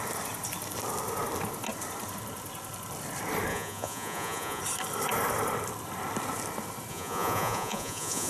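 Slow, careful footsteps rustling through dry grass, about one every two seconds, with three sharp clicks about three seconds apart over a faint steady high hiss.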